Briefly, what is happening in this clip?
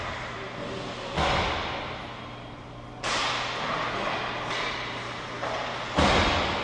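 Ice hockey play at the far end of an indoor rink: sharp clacks of sticks and puck and hits against the boards, about a dozen at irregular intervals, each echoing through the arena, over a steady low hum.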